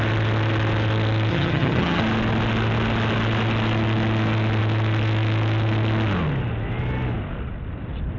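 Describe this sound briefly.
Model airplane's motor and propeller heard from on board, running at a steady drone.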